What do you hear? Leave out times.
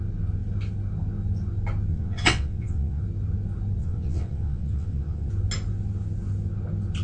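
A metal spoon clinking against a bowl several times during a meal of cereal with milk.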